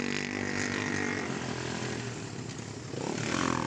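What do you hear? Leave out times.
Sport quad engines, Honda 400EX and 300EX four-stroke singles, racing round a dirt track. The nearest one revs up and eases off again and again, rising and falling in pitch as it passes close, while others run farther off.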